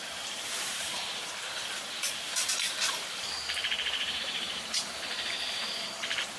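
Close-miked eating sounds: chewing grilled pork off a skewer, with a few sharp mouth clicks and smacks around the middle and one more about four and a half seconds in. Under them is a faint, fast, even ticking.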